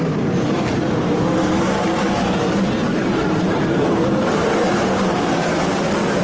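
Several 360 winged sprint cars' V8 engines running hard together on a dirt oval, a loud, steady sound with several pitches wavering against each other as the cars race past.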